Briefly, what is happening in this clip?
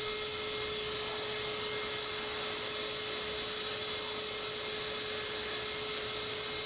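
Shop vacuum motor running steadily with a constant whine, its hose blowing air through an open desktop PC case to clear out dust.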